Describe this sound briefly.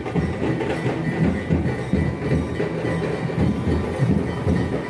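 Dhol drums beating a loud, steady, fast rhythm, the low drum strokes packed close together.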